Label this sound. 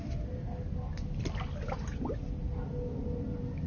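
water splashing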